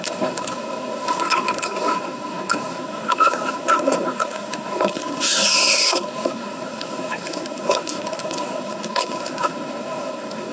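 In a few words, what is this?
drill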